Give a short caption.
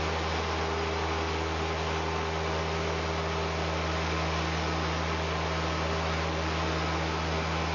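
Cessna 172P's four-cylinder Lycoming engine and propeller in flight after takeoff, a steady drone mixed with rushing wind noise, unchanging throughout.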